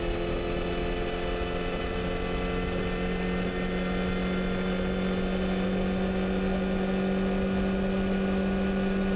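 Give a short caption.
Kawasaki Z900RS inline-four engine through its stock exhaust, running at a steady cruise.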